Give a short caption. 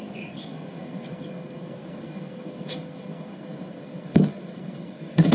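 Handling of fishing tackle.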